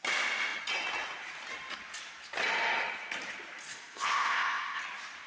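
Badminton racket strings striking a shuttlecock in a rally: three sharp hits about two seconds apart, each trailing off over about a second.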